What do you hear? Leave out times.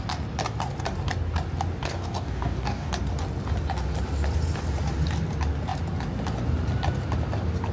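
Horse hooves clip-clopping on cobblestones at a walk, a quick, uneven run of sharp clops.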